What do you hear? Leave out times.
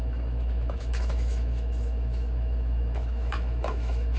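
Paper and cardboard packaging rustling, with a few light taps, as a product box is handled and its folded paper manuals are leafed through, over a steady low hum.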